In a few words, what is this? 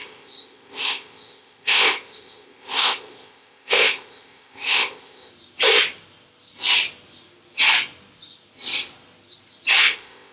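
breathing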